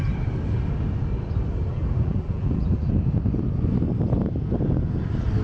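Wind buffeting the microphone: a loud, low rumble that keeps rising and falling unevenly.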